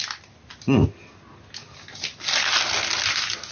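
Paper or plastic wrapper around a steamed meat bun crinkling as it is handled, a crackling stretch of about a second past the halfway point.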